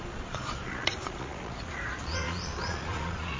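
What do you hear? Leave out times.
Outdoor background with faint scattered bird chirps and small clicks as ingredients go into an aluminium bowl.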